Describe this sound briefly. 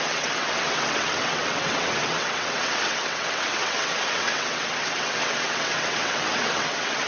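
Steady rushing noise of water and air from a boat moving through calm water, with a faint low hum underneath.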